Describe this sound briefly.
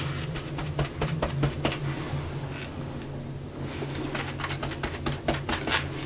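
Tissue paper crinkling and rustling as it is pressed and rubbed against a plastic-backed dog pee pad, in two spells of crackles, over a steady low hum.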